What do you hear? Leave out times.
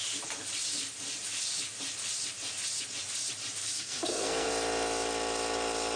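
Homemade double-acting steam engine running on compressed air: a steady hiss of air with quick, uneven chuffs from the valve exhaust as the flywheel turns.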